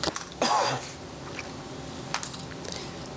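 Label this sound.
cough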